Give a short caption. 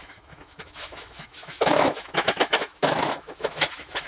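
Work sounds of a luxury vinyl plank floor being installed by hand: scattered knocks, taps and clicks as planks are handled and fitted together on the floor.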